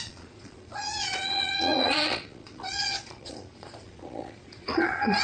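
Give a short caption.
Kittens mewing in high-pitched cries as they crowd their mother to nurse.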